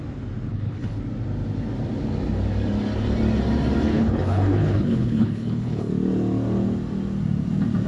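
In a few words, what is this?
vehicle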